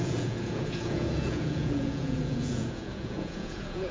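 Engine and road noise of a moving motor vehicle heard from inside the cabin, a steady low hum that drops in level and pitch about three seconds in as the vehicle eases off. Two short hisses cut through, one near the start and one a little past halfway.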